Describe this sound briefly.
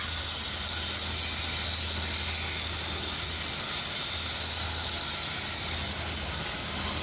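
Wood lathe and workshop running with a steady hiss.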